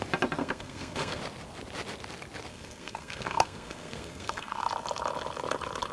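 Hot drink poured from an enamel kettle into a ceramic mug, a faint steady stream of liquid filling the cup from about four and a half seconds in. A single light knock comes just before it.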